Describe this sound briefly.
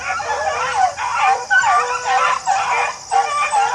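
A pack of beagles baying together, many voices overlapping in a continuous chorus of howling cries, typical of hounds running a scent trail.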